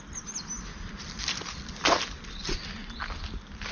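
Footsteps of a person walking, a few soft steps, with a bird chirping briefly near the start.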